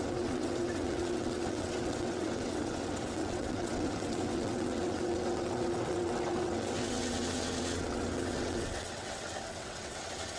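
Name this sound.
cooking pots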